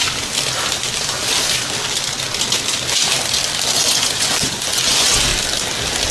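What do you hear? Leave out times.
Hands-on body work: skin, clothing and the treatment table's covering rub, rustle and crinkle in repeated soft swishes.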